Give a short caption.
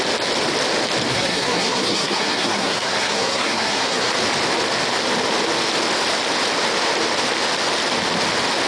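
Heavy thunderstorm downpour, rain hammering steadily on the road and parked cars, with water pouring off roof spouts.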